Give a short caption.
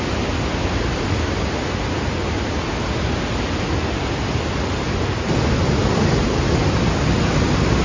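Athabasca Falls: a large waterfall and its rapids making a loud, steady rush of water.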